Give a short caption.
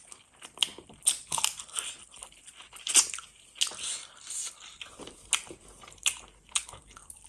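Close-miked chewing and crunching of spicy chicken feet: a dense, irregular run of sharp crackles and bites.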